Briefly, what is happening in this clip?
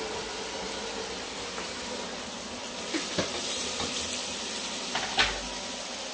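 A steady hiss of kitchen noise.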